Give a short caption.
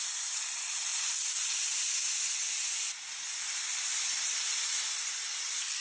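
Onions sizzling hard in a hot cast-iron skillet over charcoal, a steady loud frying hiss.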